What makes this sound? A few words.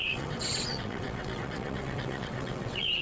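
dog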